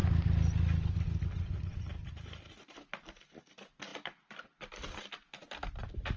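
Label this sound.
engine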